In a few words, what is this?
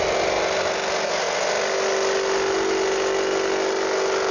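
RC loader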